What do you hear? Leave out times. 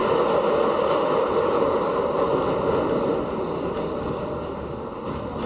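Interior noise of an R68 subway car running through a tunnel: a loud, steady rumble and rush of wheels and motors.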